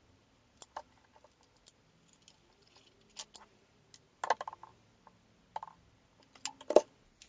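Scattered light clicks and taps of small tools and parts being handled and set down on a workbench mat, with a small cluster just before the middle and another near the end.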